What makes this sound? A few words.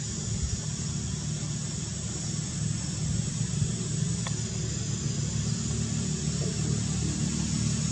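engine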